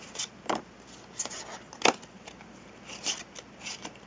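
A small packet of plastic playing cards being handled: irregular light clicks and scrapes as the cards are slid, spread and squared, with one sharper snap about two seconds in.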